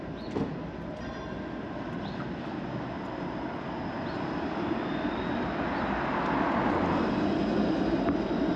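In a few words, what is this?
streetcar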